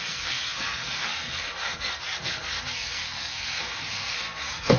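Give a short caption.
Grill brick scrubbing rust off an oiled steel Blackstone griddle top.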